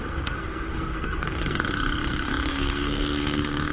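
Yamaha DT 180's single-cylinder two-stroke engine running steadily as the motorcycle cruises, heard from the rider's seat.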